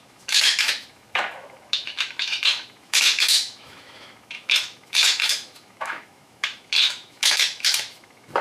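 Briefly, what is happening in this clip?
Speed Beez magazine loader worked by hand, pushing 9mm rounds one by one into a 10-round Glock magazine.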